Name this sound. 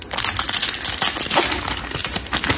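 card pack wrapper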